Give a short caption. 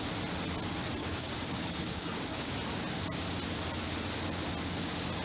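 Steady, loud rushing of a fast passenger boat's churning wake and the wind at its stern, with a low engine drone underneath.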